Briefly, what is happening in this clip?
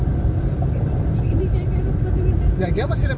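Steady low road and engine rumble heard from inside a moving car.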